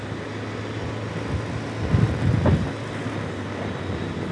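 Benelli TRK 502X motorcycle's parallel-twin engine running at a steady, low hum, with road and wind noise.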